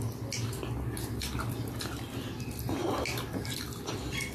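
Wet squishing and sharp little clicks of fingers mixing rice into runny mung dal on a plate, with some chewing noises, over a low steady hum.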